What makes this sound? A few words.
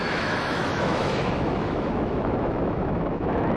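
jet airliner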